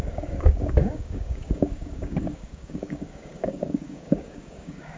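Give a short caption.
Muffled water movement around an underwater camera in shallow water: a low, uneven rumble with irregular knocks and clicks.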